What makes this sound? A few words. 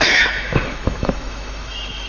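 sneeze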